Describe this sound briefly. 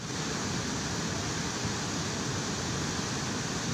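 Fast-flowing brown floodwater rushing and churning in a flash flood, a steady rushing noise.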